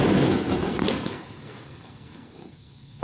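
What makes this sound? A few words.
firework cake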